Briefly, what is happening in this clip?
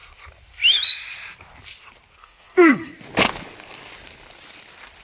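A person whistling: two sharp rising whistles.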